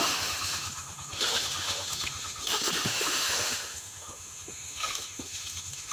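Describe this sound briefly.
Water splashing and sloshing in irregular bursts as fish thrash in shallow water inside a drawn net and men grab at them by hand.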